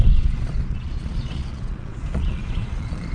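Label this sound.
fishing reel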